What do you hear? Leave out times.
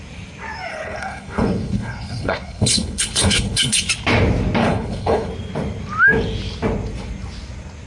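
Quick runs of sharp clicking sounds, like those made to call a puppy.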